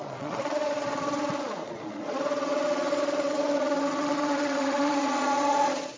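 Cordless drill running at high speed, a high motor whine in two runs: a short one of about a second that winds down in pitch, then a longer steady one of about three and a half seconds that stops abruptly.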